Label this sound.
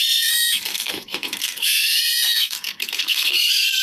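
electric screwdriver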